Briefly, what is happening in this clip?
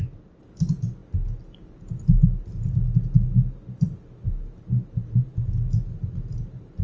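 Typing on a computer keyboard: quick, uneven runs of keystrokes with short pauses between them, each stroke coming through dull and bass-heavy.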